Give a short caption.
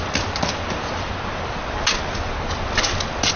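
Scattered light clicks and taps of thin metal wire stands being unfolded and set into snow.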